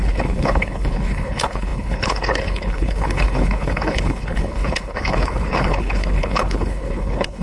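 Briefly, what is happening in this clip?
Mountain bike rolling over gravel and rough tarmac: a steady rumble of tyre noise and wind on the microphone, with frequent sharp clicks and rattles as the bike jolts over bumps.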